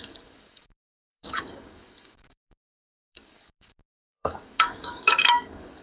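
A metal spoon and fork clinking against a glass bowl while scooping broth and rice cake: one clink about one and a half seconds in, then a quick run of clinks from about four and a half to six seconds in.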